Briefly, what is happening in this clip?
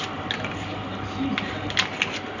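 Scattered light clicks and rustles of kitchen handling, a few at a time, over a faint steady low hum.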